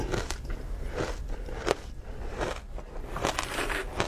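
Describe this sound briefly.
Close-miked crunching and chewing of a mouthful of ice coated in matcha and milk powder, crackling bites throughout.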